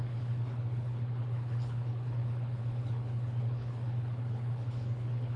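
A steady low hum with a faint hiss, plus a few faint, light ticks.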